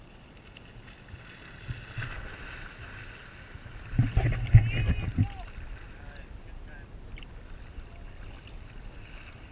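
Seawater lapping and sloshing against a camera held at the water's surface, with a louder splash and gurgle about three and a half seconds in that lasts around a second and a half.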